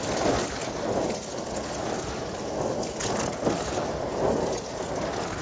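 Numatic Hetty vacuum cleaner running steadily while sucking up dry debris, which crackles, crunches and rattles irregularly as it is drawn in.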